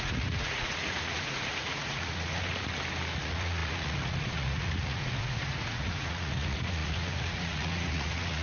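Steady rain falling on a paved street and lawns, with a low steady hum underneath.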